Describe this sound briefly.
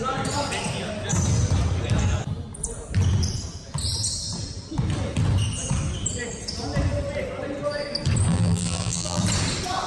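Basketball bouncing on a hardwood gym floor, repeated thuds through the whole stretch, echoing in a large hall.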